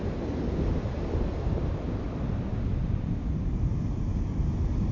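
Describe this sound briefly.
Surf breaking and washing up a sandy beach, with wind rumbling on the microphone.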